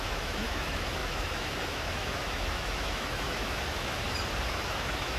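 Steady, even background hiss with no distinct sounds standing out.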